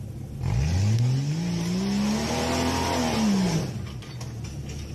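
A Jeep's engine revving hard on a steep rock climb. The revs rise over about two seconds, then fall away and cut off as the throttle comes off while the vehicle tips backward.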